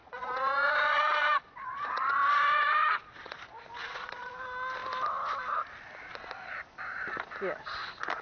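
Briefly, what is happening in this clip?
Chickens calling.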